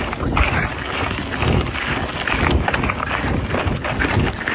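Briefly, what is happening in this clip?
Mountain bike ridden fast down a dirt singletrack: wind buffeting the microphone over the rumble of tyres on dirt, with rattles and knocks from the bike over bumps.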